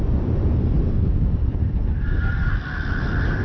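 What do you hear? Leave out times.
Sodikart racing kart's engine running hard at speed, recorded onboard.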